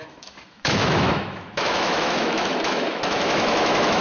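Automatic gunfire in combat: a sudden loud burst about a second in, followed by sustained rapid fire.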